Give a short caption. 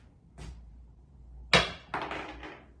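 Small hard objects, such as pebbles, dropped or tossed one at a time onto a wooden floor.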